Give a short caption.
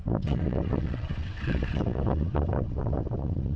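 Ford F-700 rollback truck's engine being started after sitting unused: it cranks and catches, dips briefly.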